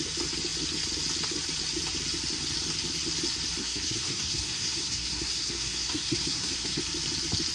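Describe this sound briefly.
Ground sausage frying in a pan, a steady sizzle.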